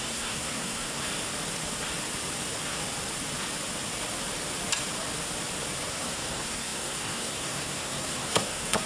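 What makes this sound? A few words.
factory ambience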